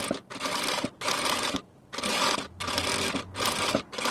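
Industrial sewing machine stitching through bag lining fabric. It runs in short bursts of about half a second, stopping briefly between them, about seven times.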